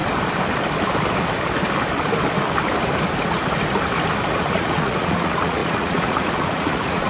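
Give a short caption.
Small meltwater stream flowing steadily under and around a thin crust of ice and snow, an even running trickle.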